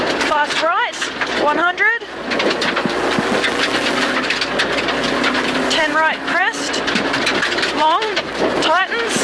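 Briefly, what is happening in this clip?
Rally car engine heard from inside the cabin, revving hard with its pitch climbing, dropping and climbing again in quick runs through the gears, several times over. Road noise and short clicks and knocks from gravel run underneath.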